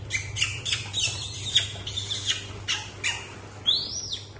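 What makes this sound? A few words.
plastic bag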